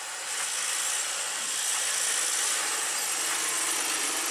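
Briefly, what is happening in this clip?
John Deere tractor's diesel engine running under load while pulling a disc harrow through soil, with the steady hiss and rattle of the working implement.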